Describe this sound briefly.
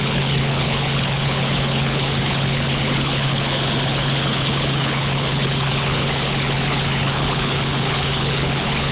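Helicopter in flight heard from inside the cabin: a loud, steady drone of engine and rotor with a constant low hum beneath it.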